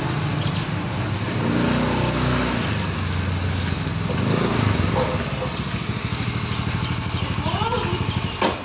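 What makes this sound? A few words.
engine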